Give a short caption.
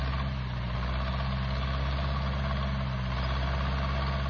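Heavy diesel engine of a bulldozer working, a steady low drone.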